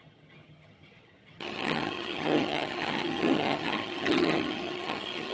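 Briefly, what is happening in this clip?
Electric hand mixer beating cake batter in a bowl.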